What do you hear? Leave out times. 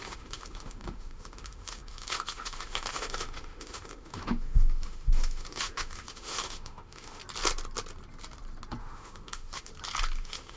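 Foil trading-card pack wrappers being torn open and crinkled by hand, a dense run of crackling, with a few dull handling thumps now and then.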